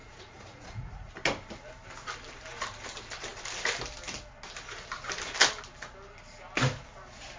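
2018-19 Chronicles basketball card packs being opened and the cards handled: scattered sharp clicks and taps of wrappers and card stock, the loudest about five and a half seconds in.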